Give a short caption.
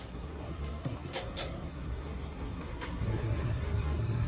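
Steady low rumble of a commercial kitchen.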